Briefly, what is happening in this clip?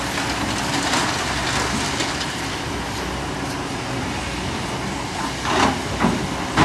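Kobelco SK200 excavator's diesel engine running steadily under load, with scattered clanks and thuds as the bucket digs and dumps sand and stones onto a slatted screen.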